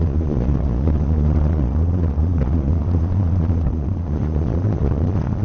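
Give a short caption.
Kit car driving on the road: a steady low engine and road drone heavily buffeted by wind on an exposed rear-mounted microphone.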